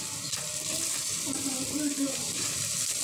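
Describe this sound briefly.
Egg paratha batter sizzling steadily on a hot oiled iron tawa while a steel spoon spreads it, with a few light clicks of the spoon against the pan.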